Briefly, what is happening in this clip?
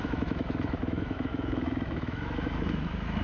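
Dirt bike engine running on a rough trail, its pitch rising and falling as the throttle is opened and closed.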